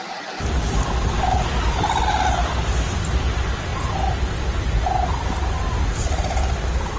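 Red-crowned cranes giving short calls, half a dozen in all, the strongest and longest about one and a half seconds in, over a steady low rumble.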